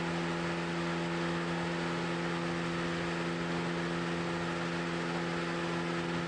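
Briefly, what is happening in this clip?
Steady background hum made of a few low, even tones over a faint hiss, unchanging throughout.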